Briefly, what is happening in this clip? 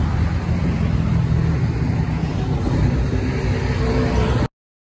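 Kubota L1-33 tractor's diesel engine idling steadily.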